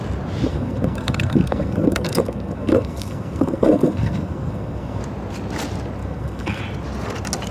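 Wind buffeting the microphone as a steady low rumble, with scattered light knocks and clicks from PVC pipe pieces and tools being handled, the loudest knocks about two and a half to three and a half seconds in.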